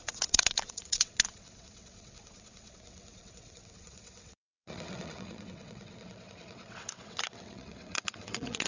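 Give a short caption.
A car tyre rolls over plastic toys and crushes them, giving several clusters of sharp cracking and crunching of breaking plastic. The car's engine idles steadily underneath.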